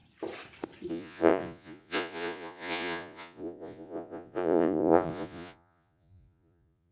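Metal cookware (steel pots and an aluminium pot lid) clinking, knocking and scraping as it is handled and scrubbed during hand dishwashing. The clatter stops suddenly about five and a half seconds in.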